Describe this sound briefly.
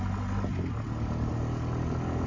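Honda ATV's single-cylinder four-stroke engine running under way as the quad is ridden, its pitch rising and falling several times with the throttle.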